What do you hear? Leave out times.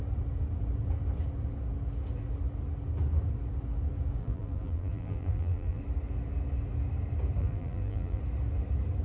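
KiHa 3710 diesel railcar running along the line: a steady low engine and wheel-on-rail rumble.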